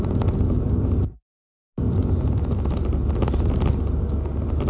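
Steady rumble of a car on the move heard inside its cabin, engine and road noise low and constant. It cuts out completely for about half a second a little over a second in, then resumes.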